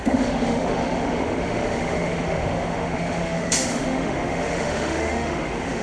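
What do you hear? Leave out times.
Wind and road noise on a bicycle-mounted action camera riding through city traffic.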